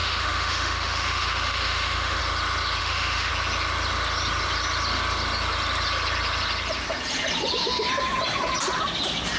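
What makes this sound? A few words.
birds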